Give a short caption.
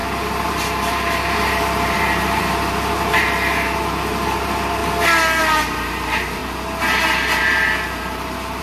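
Motor-driven abacá decorticating (fibre-stripping) machine running steadily with a constant hum.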